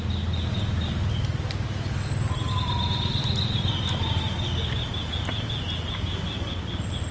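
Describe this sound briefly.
Outdoor ambience: a steady low rumble with two high, rapid trills over it.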